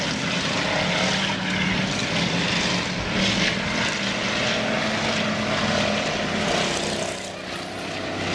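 Several dirt-track stock car engines running hard around the oval, a steady drone with a brief dip about three-quarters of the way through before it builds again.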